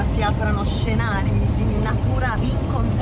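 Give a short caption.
A woman talking inside a moving car, over the steady rumble of road and engine noise in the cabin.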